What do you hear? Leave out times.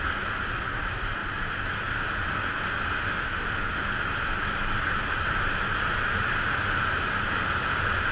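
Steady rush of wind over a moving camera's microphone, with low rumble of tyres rolling on asphalt and a strong hiss.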